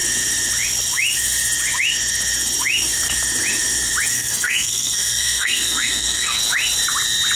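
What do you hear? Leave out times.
Frog calls.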